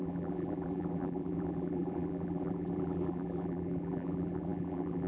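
Steady cabin drone of a Boeing 737-800 in flight: its CFM56-7B turbofans and the airflow over the fuselage make an even, low hum, heard from inside the cabin.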